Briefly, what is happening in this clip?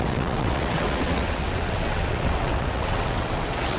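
Small surf breaking and washing up a sandy beach, with wind buffeting the microphone in low gusty rumbles.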